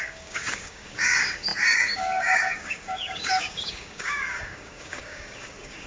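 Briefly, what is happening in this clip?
Crows cawing.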